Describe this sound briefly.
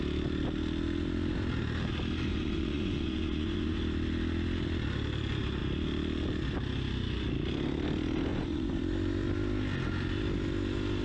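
Husqvarna dirt bike engine running at low speed, its revs rising and falling with the throttle.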